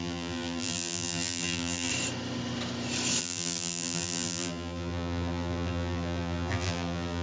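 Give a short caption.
Delta wood lathe motor running with a small wooden disc spinning on it.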